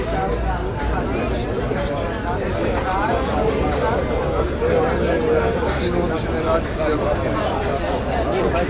Obala kralja Tomislava, Makarska, Croatie - Outside in Makarska
Outside a abr in Makarska, Croatia, Zoom H6